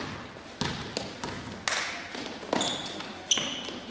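Basketball being dribbled on a hardwood gym floor, about six bounces roughly every 0.7 seconds, each echoing in the hall, with a couple of short high sneaker squeaks near the end.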